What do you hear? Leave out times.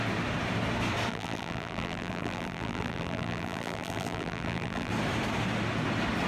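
R160 New York City subway train running.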